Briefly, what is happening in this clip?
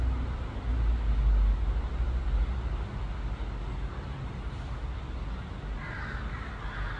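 A crow cawing in short, harsh calls.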